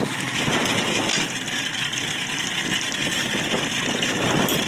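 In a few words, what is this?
outboard motor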